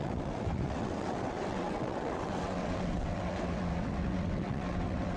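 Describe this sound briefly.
Train passing close by at speed: a loud, steady rush and rumble of wheels on rail.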